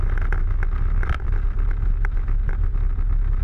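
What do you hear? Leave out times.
Small aerobatic plane's piston engine running steadily as it taxis on the ground, with a strong low rumble and scattered light ticks.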